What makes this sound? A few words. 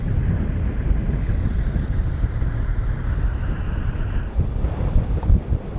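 vehicle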